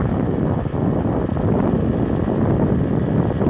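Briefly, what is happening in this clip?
Moving vehicle's engine and road noise, with wind buffeting the microphone.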